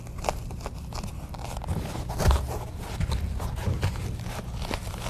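Hands pressing and rubbing a molded carpet bed liner panel down onto hook-and-loop fastener strips, giving faint, scattered scuffs and crackles.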